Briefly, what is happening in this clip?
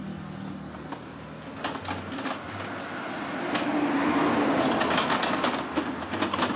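Small plastic caster wheels of a loaded flat metal pushcart rolling over gritty packed dirt, a continuous rattling, grinding rumble with many small clicks.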